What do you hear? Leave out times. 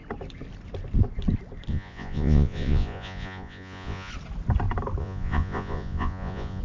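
Water slapping and lapping against a plastic fishing kayak's hull, with wind buffeting the microphone and scattered knocks against the boat.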